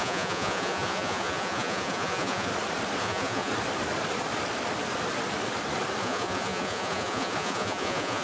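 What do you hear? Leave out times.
A shallow stream rushing over rocks in small cascades, a steady splashing flow of water.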